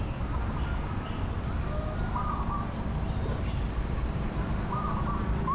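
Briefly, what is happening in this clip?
Outdoor forest ambience.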